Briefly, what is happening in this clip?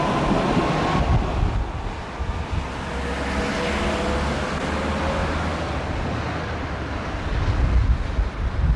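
Street traffic noise with wind rumbling on the camcorder microphone and cars swelling past.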